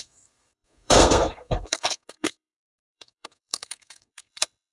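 Plastic N scale model train track sections being pulled up and handled. There is a clatter about a second in, then a few small clicks and a run of light ticks.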